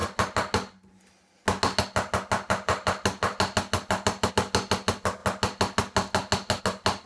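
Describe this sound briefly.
Small hammer tapping metal-clay jewellery pendants on a steel bench block.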